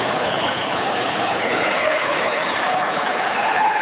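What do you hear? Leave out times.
Basketball being dribbled and played on a hardwood gym court, with short sneaker squeaks and players' voices, all echoing in the large hall.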